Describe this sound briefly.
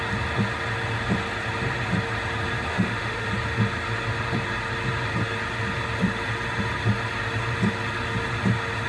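Voron 3D printer running a print: a steady hum of its fans and stepper motors.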